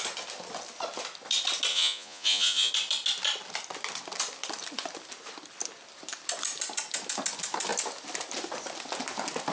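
Five-week-old Weimaraner puppies' claws clicking on a wooden floor as they scamper about, with flurries of rapid ticks about two seconds in and again about seven seconds in.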